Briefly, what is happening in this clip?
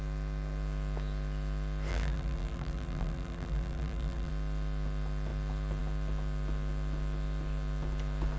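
Steady electrical mains hum with a stack of overtones. A few faint clicks and scrapes of a marker and duster on a whiteboard come through it.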